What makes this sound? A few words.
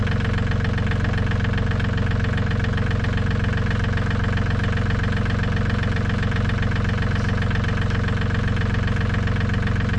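tractor engine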